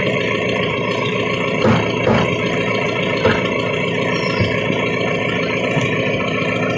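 Pickup truck engine idling steadily, with two sharp knocks about one and a half seconds in, half a second apart, and a lighter one a second later.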